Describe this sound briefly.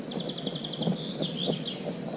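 Woodland ambience: a steady low rumble with many small clicks and crackles throughout.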